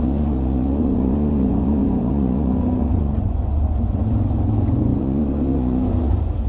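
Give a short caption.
Off-road vehicle engine running under changing throttle, its pitch rising and falling again and again.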